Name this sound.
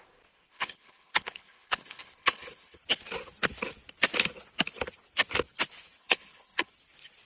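digging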